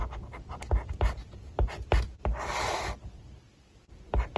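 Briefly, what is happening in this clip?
A stylus nib writing on a tablet's glass screen: quick, irregular taps and short scratchy strokes of handwritten characters.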